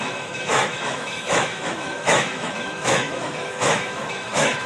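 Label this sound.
steam locomotive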